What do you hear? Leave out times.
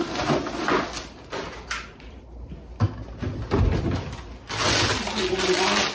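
Plastic garbage bags and bagged food packages being handled.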